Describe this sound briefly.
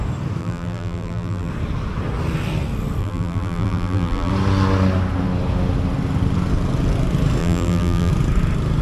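Motorcycle riding in city traffic: steady engine and road rumble.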